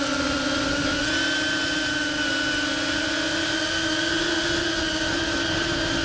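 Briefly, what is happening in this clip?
GEPRC CineBot30 3-inch ducted FPV cinewhoop's motors and propellers whining in flight, the pitch wavering with the throttle.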